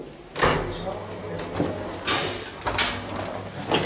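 Elevator door: one sharp, loud knock about half a second in, followed by several lighter knocks and clicks.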